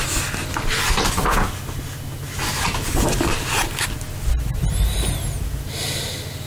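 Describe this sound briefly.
Pages of a book being leafed through and turned.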